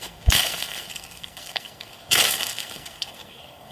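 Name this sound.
twigs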